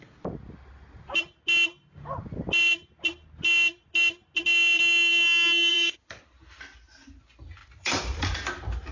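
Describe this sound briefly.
SUV's car horn sounded by a dog sitting at the steering wheel: about six short honks.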